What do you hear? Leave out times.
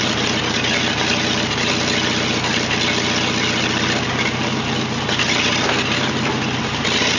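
Backhoe's engine running steadily.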